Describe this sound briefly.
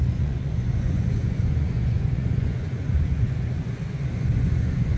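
Steady low rumble of passing road traffic, cars and motorbikes, with no single event standing out.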